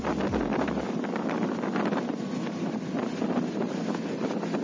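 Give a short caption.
Honda 90 outboard motor driving a speedboat at speed, a loud steady drone mixed with rushing water against the hull. Wind buffets the microphone.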